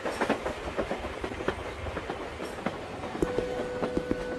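Passenger train rolling along the rails, with irregular clacks of the wheels over rail joints over a steady rumble. A steady tone comes in about three and a half seconds in.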